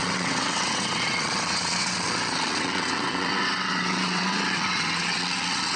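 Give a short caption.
Gas-engine vibratory plate compactor running steadily as it is walked over a soil and gravel base to compact it: a small engine drone mixed with the pounding rattle of the vibrating steel plate.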